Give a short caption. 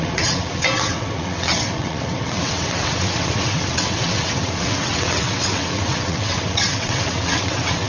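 Scrambled eggs sizzling steadily in hot fat in a stainless steel wok, with a metal spatula scraping and clinking against the pan a handful of times as they are stirred and broken up.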